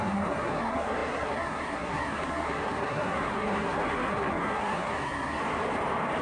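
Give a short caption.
Low, steady rumble of a steel railroad swing bridge's drive machinery turning the span closed, with wind gusting on the microphone.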